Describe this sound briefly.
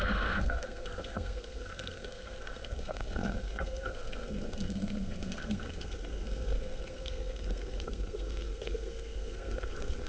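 Speargun firing underwater.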